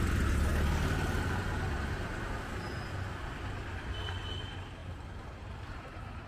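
A motor vehicle passing close by: a low engine rumble swells about half a second in, then fades away over the next few seconds above steady street noise.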